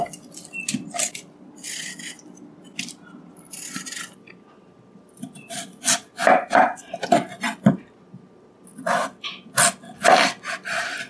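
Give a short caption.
Kitchen knife cutting peeled potatoes into chunks on a wooden cutting board: a series of separate, irregularly spaced chops, some in quick pairs, each blade stroke knocking on the wood.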